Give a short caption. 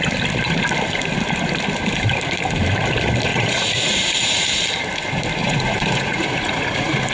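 Scuba regulator breathing underwater.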